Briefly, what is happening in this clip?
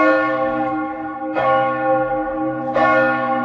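Great church bell swinging at full peal.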